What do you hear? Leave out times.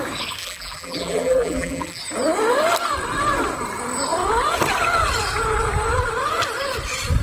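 Whine of a 1/10 scale RC crawler's electric motor and geared drivetrain, its pitch rising and falling with the throttle as the truck crawls through shallow creek water.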